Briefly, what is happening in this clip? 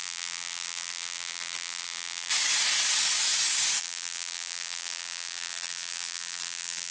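Loud steady hiss of steam from the open cylinder drain cocks of double-headed steam locomotives, led by saddle tank 51456, as they start away.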